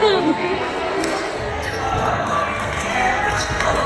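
Spectators chattering in a large echoing gymnasium, with a voice close by at the very start and a few sharp knocks of a volleyball being hit.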